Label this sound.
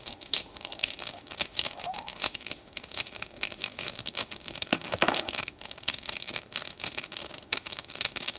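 markers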